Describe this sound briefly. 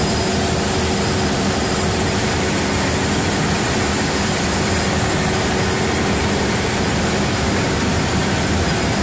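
Large diesel generator set running at constant speed: a loud, unbroken engine drone with a steady low hum.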